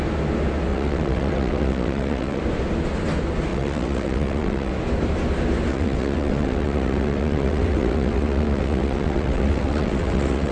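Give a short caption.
Scania L94UB bus heard from inside the passenger saloon: the rear-mounted diesel engine runs steadily under a heavy rumble of road and body noise.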